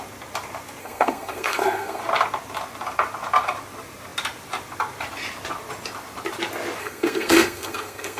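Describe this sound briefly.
Hard plastic clicking, creaking and rubbing as the front guard of a Yamazen YAR-DW15 circulator is twisted and unlatched by hand.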